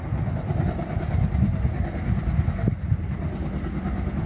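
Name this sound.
train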